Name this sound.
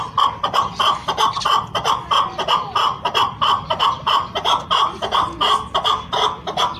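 chukar partridge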